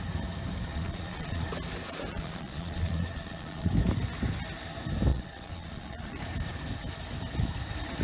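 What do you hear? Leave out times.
Small outboard motor running steadily.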